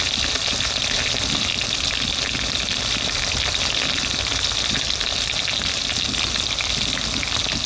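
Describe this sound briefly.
Turmeric-coated rohu fish pieces frying in hot oil in a kadai: a steady, dense sizzle.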